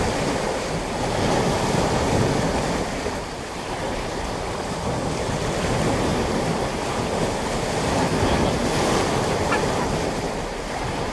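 Waves from a large ferry's wake breaking over a rocky shoreline and washing through the shallows, swelling twice as successive waves come in.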